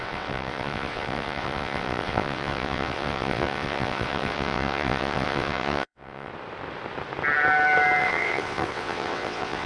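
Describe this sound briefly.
Heavy rain falling steadily.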